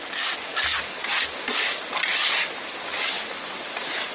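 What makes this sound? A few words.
scraping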